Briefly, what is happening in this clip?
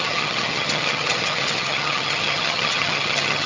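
Heavy truck engines idling steadily.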